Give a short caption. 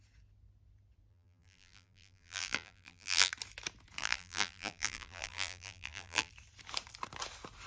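Wrappers of bar soaps being torn open and peeled off by hand.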